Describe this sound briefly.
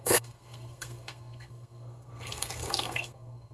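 A person slurping udon noodles.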